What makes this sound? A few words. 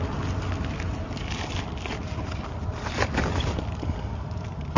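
plastic bag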